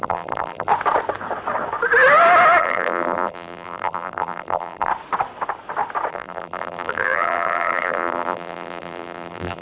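Horse hooves clopping, with two long whinnies: one about two seconds in and another about seven seconds in, each lasting over a second.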